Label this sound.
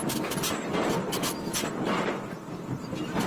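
metal forging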